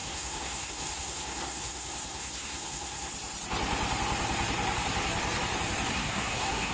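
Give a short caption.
Diesel engine driving a band sawmill, running steadily with a low even beat.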